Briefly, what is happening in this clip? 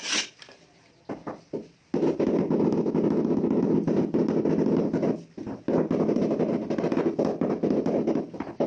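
A couple of sharp taps on ceramic floor tile.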